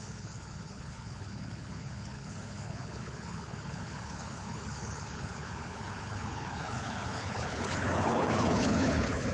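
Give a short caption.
Outdoor background of road traffic.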